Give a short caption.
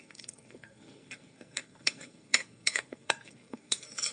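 A utensil clinking and scraping against a bowl.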